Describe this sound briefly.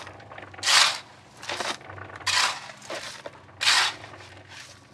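Steel shovel blade scraping and chopping through wet, gravelly concrete to spread and work it around rebar in a plywood form.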